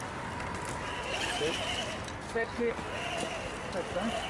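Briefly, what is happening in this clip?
Radio-controlled scale crawler truck's small electric motor and drivetrain giving a faint steady whine as it crawls through grass and dead leaves, with scattered light clicks from the terrain.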